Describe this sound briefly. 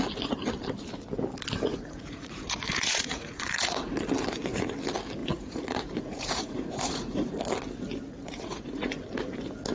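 A person chewing and biting into crusty oriental-style pizza, with many small mouth clicks and smacks.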